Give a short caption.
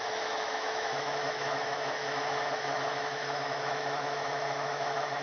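Handheld DeWalt portable bandsaw running steadily as its blade cuts slowly through the corner of a thick steel plate, at about an inch a minute. The motor makes a steady whine over the hiss of the blade in the steel.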